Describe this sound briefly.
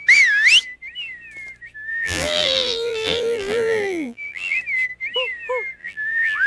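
Whistling.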